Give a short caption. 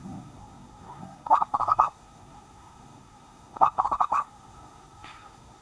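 Zebra dove (perkutut) cooing.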